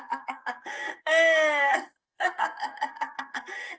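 A woman laughing out loud in quick ha-ha-ha pulses, with a long drawn-out vocal note in the middle before the quick laughing starts again: laughter-yoga laughing.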